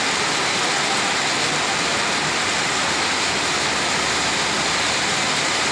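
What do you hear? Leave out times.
Heavy rain pouring steadily, a dense even hiss of a downpour on the road.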